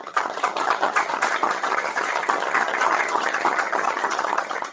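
Audience applauding, starting a moment in and cut off abruptly near the end.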